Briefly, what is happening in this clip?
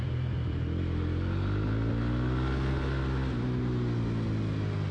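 Mahindra Mojo's 295 cc single-cylinder engine and exhaust heard from the riding seat.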